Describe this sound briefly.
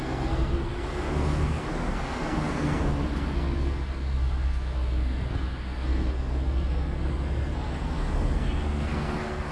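Mazda MX-5 Miata's four-cylinder engine running on the move, heard from the open-top cockpit over a steady low road rumble.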